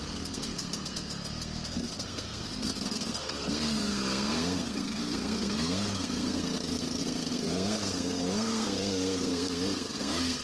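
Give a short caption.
Enduro dirt bike engine heard from on board the bike, its pitch rising and falling over and over as the throttle is worked on a rough trail.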